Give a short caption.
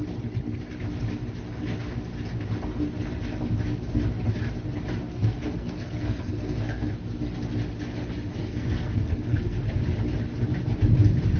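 Thunderstorm ambience.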